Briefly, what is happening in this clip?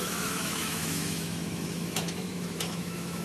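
Heavy construction machinery engine running steadily at a constant pitch, with a few short sharp knocks scattered through it.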